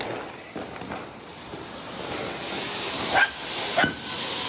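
Ground fountain firecrackers (anar) hissing steadily as they spray sparks, the hiss swelling over the first two seconds. Two short, loud yelps cut through it about three and a half and four seconds in.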